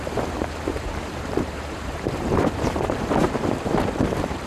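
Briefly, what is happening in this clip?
Rain pattering on a surface: irregular ticks and taps over a faint steady hiss.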